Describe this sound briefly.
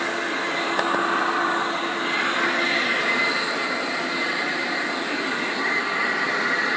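Vacuum motors of a Savage 1 ETM carpet extractor (two Lamb 117500-13 motors in parallel) and a Mytee Air Hog booster running steadily, pulling air through 215 feet of 2-inch hose under high lift.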